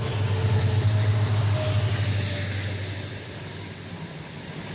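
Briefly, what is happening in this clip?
Freight train of open wagons rolling past on the next track, its wheels rumbling and clattering steadily on the rails.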